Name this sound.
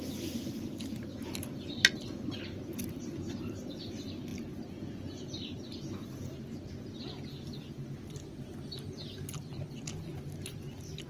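eating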